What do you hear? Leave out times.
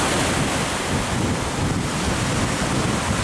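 Sea surf breaking and washing up a sandy, rocky shore in a steady wash of noise, with wind buffeting the microphone.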